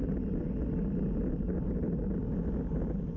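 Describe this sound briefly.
Steady rush of wind on the microphone, with road noise, from a road bicycle racing at about 22 to 31 mph.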